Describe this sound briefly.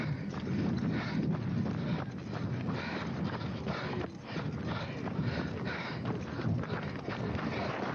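Rough camcorder audio taken on the run over cracking ground during an earthquake: dense jostling, footfall and low rumbling noise full of sharp jolts.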